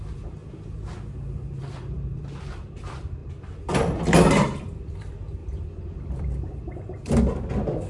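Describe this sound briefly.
Water running from a kitchen tap into a sink.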